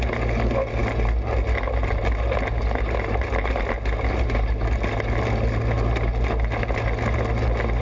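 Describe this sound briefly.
The small engine of a Trailmaster 200 XRX runs steadily under way on a dirt trail, its pitch easing off and picking up slightly a few times. Dense low rumble and road noise lie under it.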